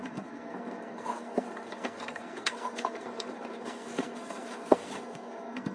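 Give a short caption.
Groceries being put away into a freezer: frequent small knocks, clicks and rustles of packages over a steady hum.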